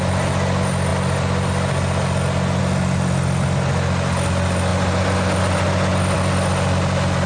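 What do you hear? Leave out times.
Air-cooled flat-six of a 1966 Yenko Stinger Corvair running at idle.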